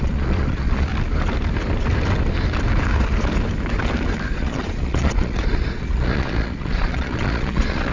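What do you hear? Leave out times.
Wind buffeting the camera microphone and knobby mountain-bike tyres rumbling over dirt and rock during a fast downhill descent, with a constant clatter of small knocks from the bumps.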